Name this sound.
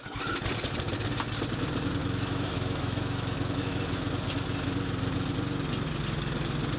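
lawn mower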